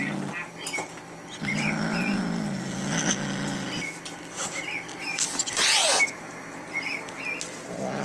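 Kitten growling low and steadily with a pom-pom ball in its mouth, guarding its toy from a hand reaching for it; one growl fades out about half a second in and a second runs from about a second and a half to four seconds in. A short noisy burst comes about six seconds in.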